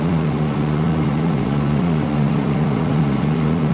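Steady low hum with an even hiss behind it: the room's background noise during a pause in speech, with a couple of faint ticks near the end.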